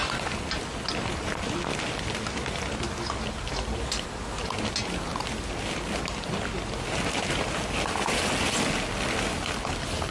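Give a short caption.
Irish Setter puppies eating.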